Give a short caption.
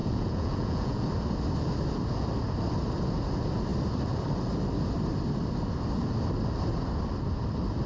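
Car driving along a sealed road: steady rumble of tyres and wind noise.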